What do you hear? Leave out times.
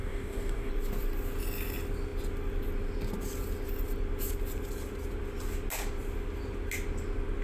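Scattered sharp taps and clicks of eggs and a fork knocking on a ceramic bowl as eggs are cracked open, about a dozen over the stretch, with a steady low hum underneath.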